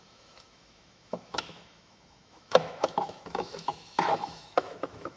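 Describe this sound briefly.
Irregular knocks, clicks and clunks from hand work on a car, with tools and parts being handled. The knocks come in uneven clusters throughout.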